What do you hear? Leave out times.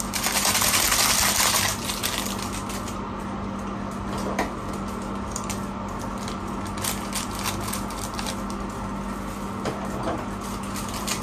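Plastic seasoning sachets of instant ramyeon crinkling and tearing as they are opened and emptied into the pot, with dense clicks and rustles.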